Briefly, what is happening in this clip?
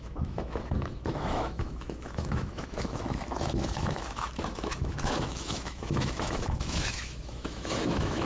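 Handling noise from a cardboard box of foil-wrapped trading card packs being opened and the packs pulled out: a dense run of crinkling and sharp snaps from the wrappers and box.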